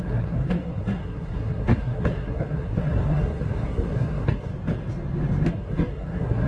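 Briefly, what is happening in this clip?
M62 diesel locomotive's General Motors diesel engine running steadily as it hauls a passenger train away from the station, with irregular clicks and knocks of the wheels over rail joints and switches.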